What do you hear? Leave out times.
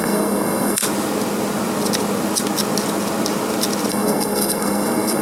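Small screwdriver working at a crank pin screw on a model locomotive's driving wheel: faint light clicks and scratches of metal on metal.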